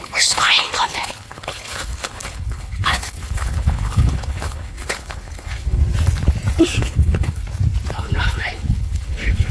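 Footsteps crunching over dry dirt and brush, with a low rumble on the microphone.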